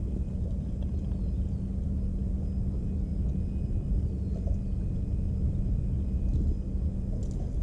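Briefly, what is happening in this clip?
Steady low rumble on the deck of a bass boat.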